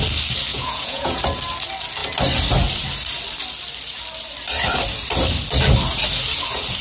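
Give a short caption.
A metal spoon scraping and clinking against a metal wok as cooked rice is stirred and scooped out, over a steady sizzle from the hot pan.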